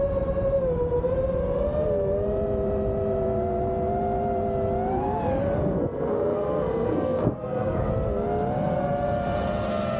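The brushless motors and propellers of a 5-inch FPV quadcopter whine in flight, heard from a camera mounted on the quad. Several close pitches drift apart and together as the throttle changes, with two brief dips about six and seven seconds in and a rushing hiss near the end.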